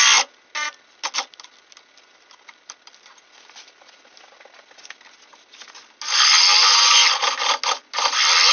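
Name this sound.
jigsaw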